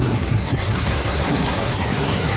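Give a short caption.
A large flock of racing pigeons taking off together from a transport trailer: a dense, rushing clatter of wingbeats, with a few sharp knocks.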